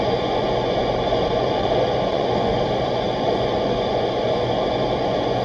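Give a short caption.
Steady road and engine noise heard inside a car's cabin while driving through a highway tunnel.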